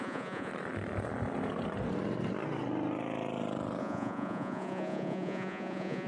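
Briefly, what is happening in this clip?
Several mini bike engines revving, their pitch rising and falling and overlapping.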